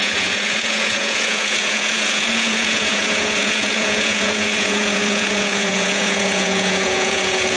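Single-serve personal blender running continuously, its motor whirring steadily as it blends banana, milk, crushed ice and protein powder into a shake; the motor's tone changes a little partway through.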